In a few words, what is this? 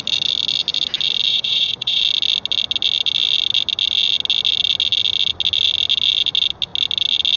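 Geiger counter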